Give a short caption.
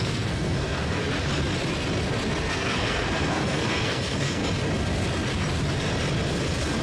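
Freight train cars rolling steadily past close by: covered hoppers, a loaded lumber flatcar and gondolas, their wheels on the rails making a continuous loud rolling noise with repeated clicks.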